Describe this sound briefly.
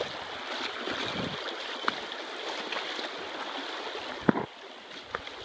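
Shallow river water splashing and rushing around the legs of someone wading across a stony riverbed while pushing a mountain bike, with a few sharp knocks.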